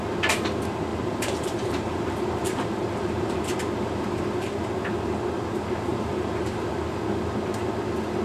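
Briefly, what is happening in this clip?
Hoover Link X Care HLX C10DRGR condenser dryer running a Lingerie cycle: a steady drum-and-fan drone with a constant hum, with scattered light clicks throughout.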